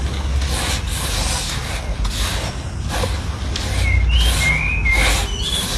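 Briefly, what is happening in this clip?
Gloved hand rubbing damp fishing earth across a mesh sieve, a run of repeated scraping, rustling strokes as the grains are pushed through the screen.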